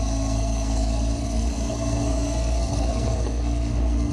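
Outboard motor running at a steady speed, a constant drone over a low rumble.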